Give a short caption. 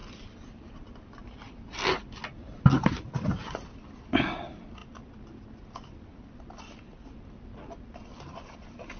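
Irregular clicks, taps and rustling of hands handling and reassembling a plastic siren horn housing, its wires and a screwdriver.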